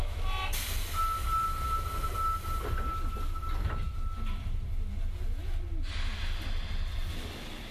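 Sendai Subway Namboku Line 1000 series train running between stations, heard from inside the car: a heavy low rumble of the wheels and running gear on the rails. A thin steady high tone sounds from about a second in to about four and a half seconds in, and the sound gets quieter near the end.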